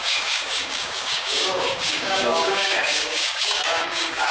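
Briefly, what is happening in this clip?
Chalkboard being erased with a hand-held duster.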